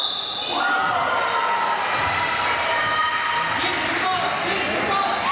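A basketball bouncing on a hardwood gym floor, with sneakers squeaking as players move, and voices over it.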